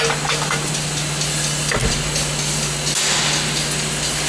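A few light clicks, then the Volvo XC90's front door shutting with one solid thump about two seconds in. A short hissing rush follows about a second later and fades away.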